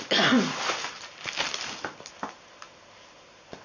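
Plastic packaging of a polyester tulle curtain rustling and crinkling in small, scattered bursts as it is handled and opened, dying away to near quiet about two and a half seconds in. A brief vocal sound from the person comes just before the rustling begins.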